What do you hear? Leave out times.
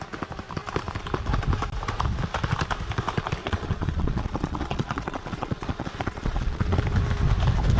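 Paso Fino mare's hooves on a dirt track in a rapid, even four-beat gait, a quick run of clip-clops.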